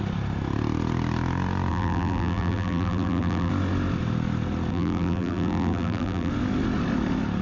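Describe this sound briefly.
Dirt bike engine running close up from on board while riding a rough trail, its pitch rising and falling with the throttle.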